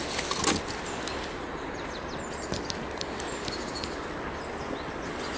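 Tissue paper rustling briefly about half a second in as a small alarm clock is unwrapped from it, over steady outdoor background noise with a few faint high chirps.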